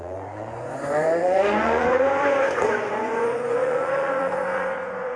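Ferrari 599 GTO's V12 engine accelerating hard. The revs climb, drop briefly at a gear change about two and a half seconds in, then pull up again and slowly fade as the car drives away.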